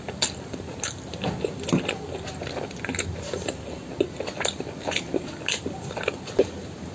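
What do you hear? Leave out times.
A person chewing and biting fried Indian bread dipped in potato curry, close to the microphone, with irregular sharp crunches and wet mouth clicks.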